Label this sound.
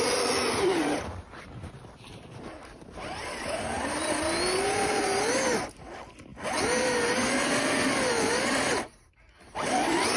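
RC car motor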